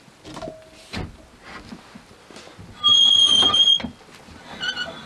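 A loud, high, steady squeak about three seconds in, lasting about a second, then a few shorter squeaks near the end, among light knocks and rustling as a rope is handled.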